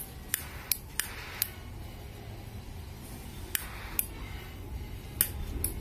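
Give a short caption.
Zippo butane lighter insert being clicked over and over as its ignition is worked to get it to light.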